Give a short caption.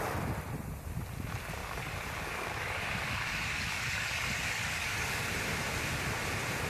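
Small waves breaking and washing over a shingle beach of flat, rounded stones.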